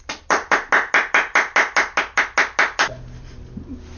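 One person clapping hands in an even rhythm, about five claps a second, starting about half a second in and stopping after about two and a half seconds.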